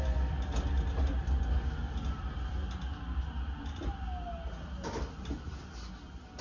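Ichibata Electric Railway 7000-series train slowing down: wheel and running rumble fades while the traction motors' whine glides down in pitch, with a few sharp knocks near the end.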